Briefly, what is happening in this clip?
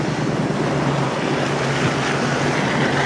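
Four-wheel-drive truck driving through snow and slush: engine hum, tyres churning and splashing through the slush, and wind noise on the microphone.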